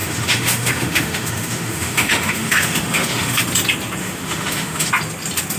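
Hot cooking oil crackling in a frying pan, with irregular sharp pops every second or so.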